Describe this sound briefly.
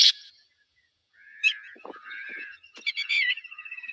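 Black francolin (black partridge) calling.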